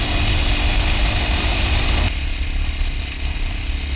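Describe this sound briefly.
Wind rushing over the camera's microphone while riding an air-cooled 250 cc motorcycle at speed, with the engine running underneath.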